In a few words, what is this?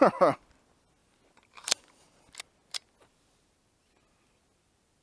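pistol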